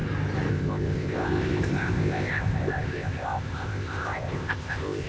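Indistinct voices of people talking over a steady low hum, which grows a little louder about one and a half seconds in.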